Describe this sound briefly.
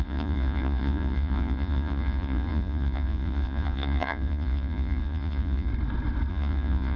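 Steady rumble of wind on the microphone from riding a bicycle.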